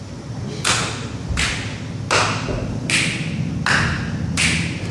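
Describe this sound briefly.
A series of about eight sharp knocks.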